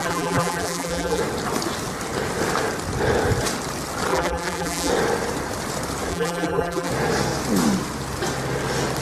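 Wet snow and sleet falling on an umbrella held just over the microphone, as a steady hiss with many scattered small ticks of drops striking it.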